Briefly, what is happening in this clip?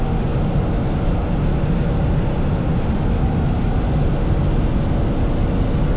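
Honda CRF1000L Africa Twin's parallel-twin engine running steadily at cruising speed, mixed with a constant rush of wind and road noise.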